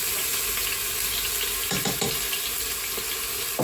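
Minced garlic sizzling steadily in hot olive oil in the inner pot of a Crockpot Express multicooker on its sauté setting, with a few sharp clicks of utensil against the pot about two seconds in and near the end.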